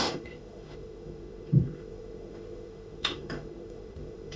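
Cooked fish handled with bare hands on a plate: a brief soft rustle at the start as a piece is pulled apart, then a dull knock and a few faint clicks, over a faint steady hum.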